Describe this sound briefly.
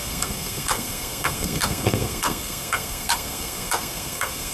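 Rotary selector switch on a test instrument clicking through its detent positions.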